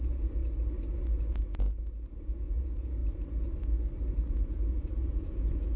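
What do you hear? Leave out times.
Wind buffeting the microphone of an action camera on a moving bicycle: a loud, steady low rumble with a faint steady high hiss above it and a few faint clicks.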